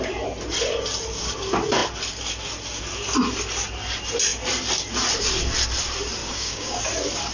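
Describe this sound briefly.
Soapy sponge scrubbing ceramic wall tiles: a repeated rasping rub, with a few light knocks along the way.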